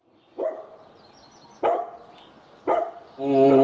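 A dog barking three times, about a second apart, each bark short and fading out. Near the end a man's voice begins a low, steady Pali chant.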